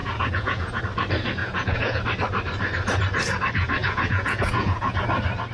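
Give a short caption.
Rapid, continuous panting breaths mixed with the irregular tap of running footsteps on a trail.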